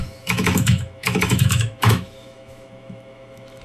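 Typing on a computer keyboard: keys clicking in quick runs for about two seconds, ending with one sharper keystroke.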